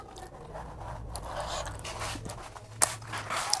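Close rustling and rubbing of clothing against a clip-on microphone as the wearer shifts her body, with a low rumble underneath and two sharp clicks, one about two and a half seconds in and one near the end.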